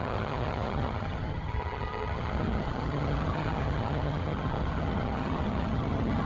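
Yamaha scooter slowing to a stop at the curb, with wind rumbling on the microphone over the engine and street traffic. From about the middle a steady low engine hum comes through as the wind noise drops.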